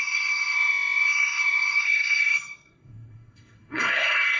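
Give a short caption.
Small electric motor siren wailing at a steady high pitch.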